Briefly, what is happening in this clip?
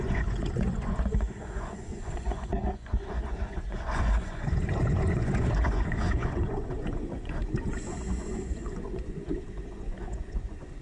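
Underwater recording of scuba bubbles gurgling.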